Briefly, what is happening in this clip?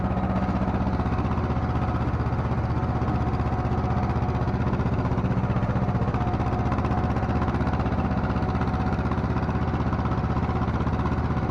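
Ursus C-330 tractor's two-cylinder diesel engine running steadily under load as it pulls a three-furrow plough, heard from inside the cab.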